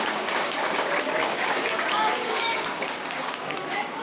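Audience clapping, many scattered hand claps, with people talking over them.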